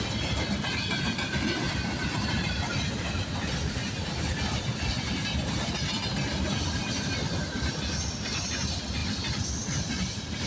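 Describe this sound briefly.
Freight train of open-top gondola wagons rolling past close by: a steady rumble of steel wheels with rhythmic clicking over the rail joints, and faint high squealing tones above it.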